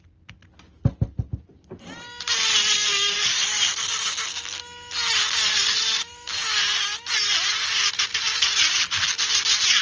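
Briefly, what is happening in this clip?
Dremel rotary tool whining at high speed as its bit grinds into fossil shell rock, the pitch dipping each time the bit bites and recovering as it eases off, in repeated short bursts.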